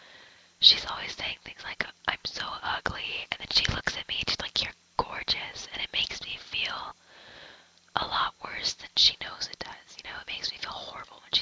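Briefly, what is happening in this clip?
A person whispering in short phrases with brief pauses between them.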